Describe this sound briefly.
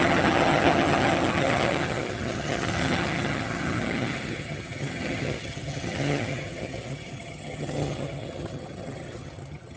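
Seidel 250-7 B radial engine of a large RC biplane running on the ground.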